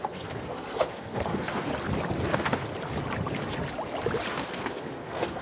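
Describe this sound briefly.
Water splashing and sloshing against a Greenland-style kayak's hull as it is paddled through choppy swell.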